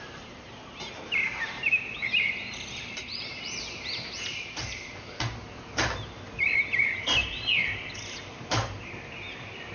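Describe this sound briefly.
Birds chirping in repeated bouts of quick high notes, with a few sharp clicks or knocks between them.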